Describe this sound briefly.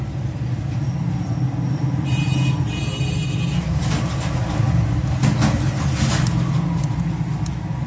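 Steady low rumble of road traffic.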